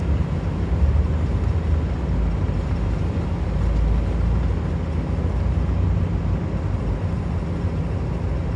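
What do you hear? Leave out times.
Minibus engine idling steadily, with a low rumble and a constant hum.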